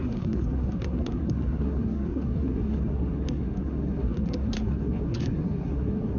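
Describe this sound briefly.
Steady in-flight cabin rumble of an Airbus A320 with a faint hum, and light crackles of a plastic snack wrapper being handled.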